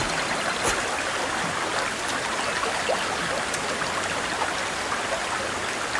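Small, shallow creek flowing: a steady, faint rush of running water.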